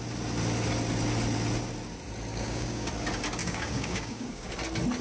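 Sonalika DI-47 RX tractor's diesel engine running steadily, with short rattling knocks around the middle.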